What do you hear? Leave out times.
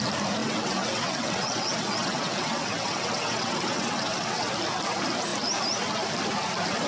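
Shallow stream trickling steadily, with a few short high chirps now and then.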